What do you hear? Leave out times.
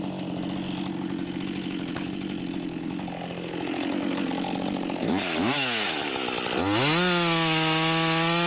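Brand-new two-stroke chainsaw at full throttle ripping dry ash, its high steady pitch sagging and wavering under load.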